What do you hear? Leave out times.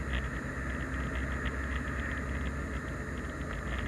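Steady low engine and tyre rumble inside a moving car, heard from a dashcam, with many short light clicks over it.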